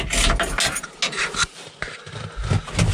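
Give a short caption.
Scattered clicks and knocks from the cab and door of a 1973 Ford F-250 pickup as someone gets in.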